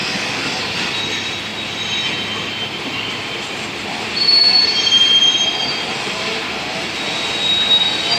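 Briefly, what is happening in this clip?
Freight train of covered hopper cars rolling past, its wheels rumbling steadily on the rail with intermittent high-pitched wheel squeals.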